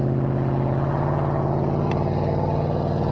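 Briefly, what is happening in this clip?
Off-road pickup truck's engine held at steady high revs under load as it churns through deep mud and water.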